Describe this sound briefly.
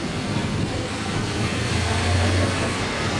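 Open-top tour bus driving along a city street: steady engine hum and road noise with wind across the microphone.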